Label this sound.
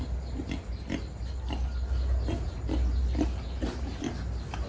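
pig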